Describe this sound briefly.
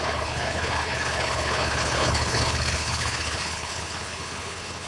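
Riding lawn mower engine running steadily at a constant speed.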